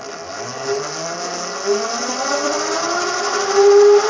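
Servo-motor-driven high-speed spindle head on an Ursus milling machine speeding up as its speed knob is turned. It makes a whine of several tones that rises steadily in pitch and grows louder, swelling briefly near the end.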